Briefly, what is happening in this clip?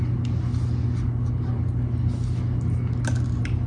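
A steady low hum.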